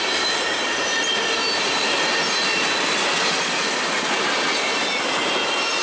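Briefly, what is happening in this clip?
Freight train cars rolling past close by: a steady loud rumble of steel wheels on rail, with high, wavering squeals from the wheels that come and go.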